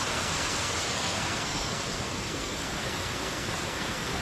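A waterfall rushing: a steady, even sound of falling water.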